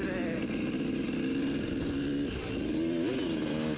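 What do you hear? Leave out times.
Suzuki RM250 two-stroke single-cylinder dirt bike engine being ridden hard, its pitch repeatedly rising under throttle and dropping back through gear changes and throttle-offs.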